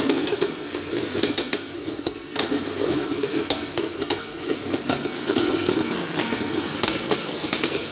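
Stator-rotor date paste grinding machine running as it grinds dates into paste: a steady drone with irregular clicks and knocks throughout.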